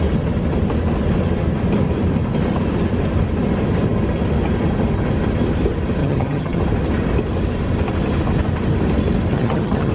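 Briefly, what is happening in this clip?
Freight train of boxcars and tank cars rolling past, a steady rumble of steel wheels on the rails that keeps up without a break.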